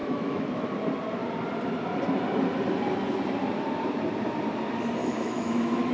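Red DB S-Bahn electric multiple unit pulling away from the platform, its traction motors whining in several steady tones that slowly rise in pitch as it gathers speed, over wheel and rail noise. About two-thirds of the way in, a high wheel squeal joins.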